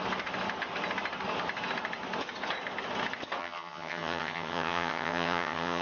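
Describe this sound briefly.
Four-head spiral scourer making machine running, its heads knitting stainless steel wire into scourer balls: a steady mechanical hum under a fast, even clatter.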